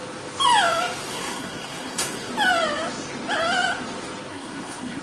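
Baby macaque giving three short, high calls, each falling in pitch: one about half a second in, then two close together around two and a half and three and a half seconds in. A single sharp click comes between them.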